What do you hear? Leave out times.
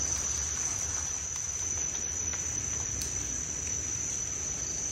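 Forest insects droning steadily as one continuous high-pitched tone, over a low rumble.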